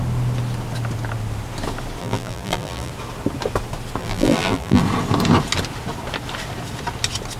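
A sheet of origami paper rustling and crackling as it is folded and creased by hand, with scattered small clicks and a louder burst of crinkling about four and a half seconds in.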